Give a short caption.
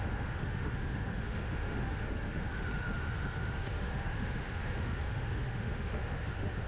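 Steady wind noise buffeting the microphone of a camera on a racing bicycle moving at speed.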